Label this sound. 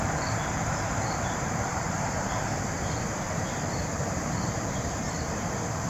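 cricket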